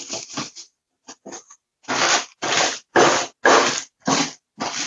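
Rolling pin crushing Oreo cookies in a plastic zip-top bag on a stainless steel table, a crunching, crinkling noise with each stroke. A few short crunches, a brief pause, then six steady strokes at about two a second.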